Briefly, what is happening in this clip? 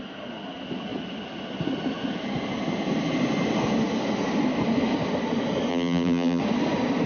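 Electric passenger trains passing through a station.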